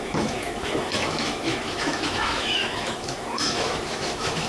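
Slotted plastic spatula stirring and scraping chicken pieces through sticky sauce in a metal skillet, with a few sharp knocks of the spatula against the pan, the loudest about three and a half seconds in.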